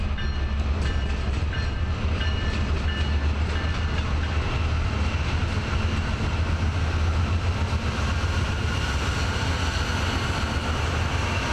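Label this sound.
freight train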